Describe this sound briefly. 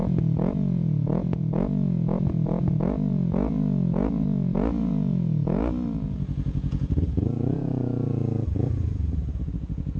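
Kawasaki Ninja 300's parallel-twin engine through a Stealth Performance slip-on exhaust.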